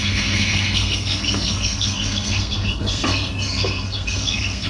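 A bird chirping rapidly over and over, short falling notes several times a second, over a low steady hum. One sharp tap comes about three and a half seconds in.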